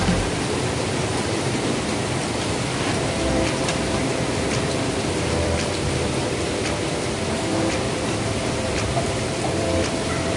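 Steady rushing hiss of stovetop cooking, with faint light clicks of metal tongs handling prawns and crab in a stainless pan.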